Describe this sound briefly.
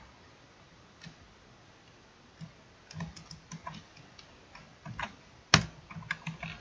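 Irregular computer keyboard keystrokes and mouse clicks.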